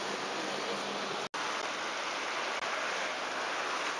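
Steady, loud rushing noise, cut off for an instant about one and a half seconds in.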